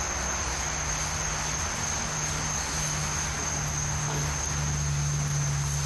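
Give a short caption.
Steady, unbroken high-pitched chorus of insects in summer woods.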